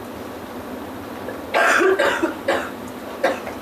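A person coughing in a quiet room: one hard cough about two seconds in, followed by two shorter coughs.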